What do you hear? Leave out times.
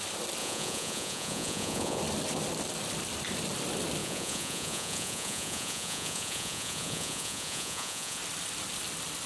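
Heavy rain falling steadily on paving and standing water in a summer thunderstorm.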